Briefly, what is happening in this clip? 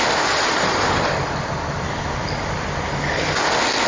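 A person diving into a swimming pool.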